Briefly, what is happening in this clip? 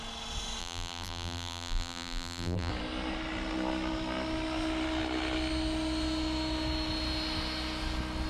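Mikado Logo 700 electric RC helicopter in flight.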